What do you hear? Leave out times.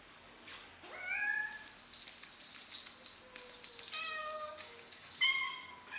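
Domestic cats meowing in turn, with long meows that bend up and down in pitch.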